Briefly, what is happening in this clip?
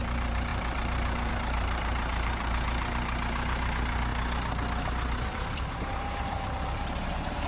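Vintage Ford 5000 tractor engine running steadily under load as it pulls a mounted plough through the soil.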